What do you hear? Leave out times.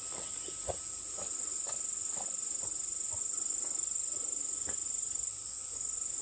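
Insects chirring in a steady, high, continuous drone.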